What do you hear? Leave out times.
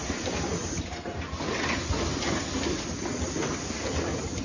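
Automated power-cord assembly machine running: steady mechanical clatter of the conveyor and stations.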